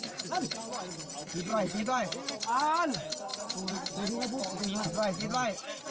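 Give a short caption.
Several men's voices talking and calling out over one another.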